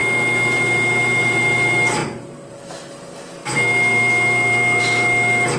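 A personal CNC mill's axis drives whine through two rapid moves, each about two seconds long, with a steady high whine that starts and stops abruptly. Under them is the machine's quieter steady hum.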